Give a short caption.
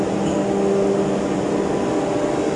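Steady machinery hum in a ship's engine room: a low drone with a few steady higher tones over an even background noise.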